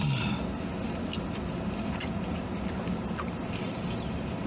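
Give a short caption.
A man eating a spicy chicken sandwich: chewing with his mouth closed.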